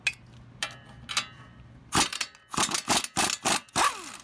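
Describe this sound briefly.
Impact wrench breaking loose and spinning off the two 21 mm strut-to-spindle nuts.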